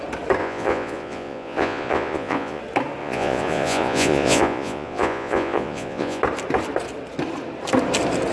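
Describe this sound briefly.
A large knife chopping barracuda steaks into chunks on a cutting board: sharp knocks, some single and some in quick runs, over a steady background din.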